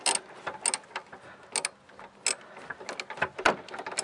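A wrench working the 14 mm bolt of a seatbelt's lower anchor, loosening it: a string of sharp metallic clicks at irregular intervals, with one louder knock near the end.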